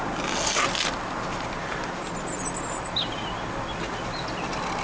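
A short rustle ending in a sharp click about a second in, then a few faint, high bird chirps over a steady background hiss.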